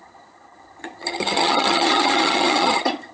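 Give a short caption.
Industrial lockstitch sewing machine stitching zipper tape onto fabric in short runs.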